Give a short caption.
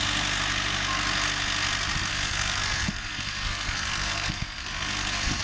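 Nuffield 460 tractor engine running steadily as the tractor moves about.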